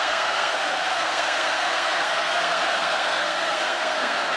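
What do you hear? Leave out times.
Large football stadium crowd making a steady, loud wall of noise through a third-down play.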